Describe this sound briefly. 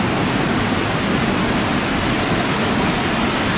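Steady rush of a waterfall and the white-water rapids of its rocky mountain stream.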